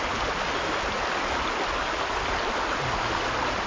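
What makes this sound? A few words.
water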